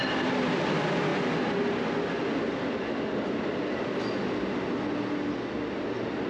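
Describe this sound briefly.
Moving Amtrak passenger train heard from inside the car: a steady rumble and rush of running noise.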